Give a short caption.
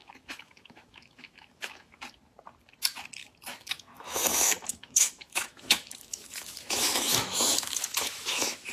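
Close-miked biting and chewing of raw marinated shrimp: wet crunching, smacking and clicking mouth sounds.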